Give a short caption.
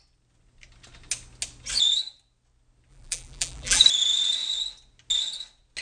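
Benchtop mini metal lathe running with a steady motor hum, its cutting tool taking a series of short cuts into metal stock.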